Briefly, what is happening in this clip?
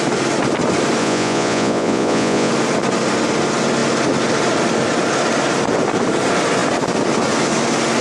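A 5000-ton hydraulic open-die forging press working a red-hot steel forging.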